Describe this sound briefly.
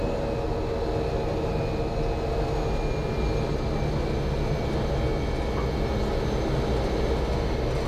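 Cessna 208B Caravan's Pratt & Whitney PT6 turboprop engine and propeller running steadily while the aircraft taxis, heard from inside the cockpit.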